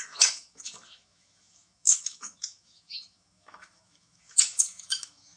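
A baby macaque being washed in a plastic basin: short splashes of water and brief high squeaks from the infant monkey, in scattered bursts with short pauses between.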